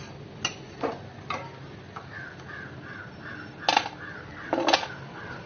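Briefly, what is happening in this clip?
A perforated steel skimmer knocking and clinking against a steel pot while lifting out boiled palmyra sprouts, in scattered sharp strikes.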